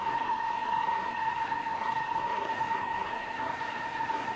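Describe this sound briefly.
FERMAT WRF 150 CNC horizontal boring machine deep-boring a metal block with a U-drill: a loud, steady high-pitched cutting whine that creeps slightly higher in pitch, over the hiss of coolant spray.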